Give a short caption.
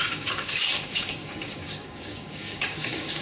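Plastic parts of a Geberit flush valve clicking and knocking as they are handled and taken apart in a ceramic washbasin.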